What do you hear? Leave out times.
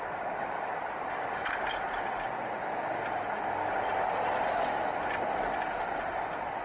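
Riding noise from a motorcycle on the move: steady wind and road rush.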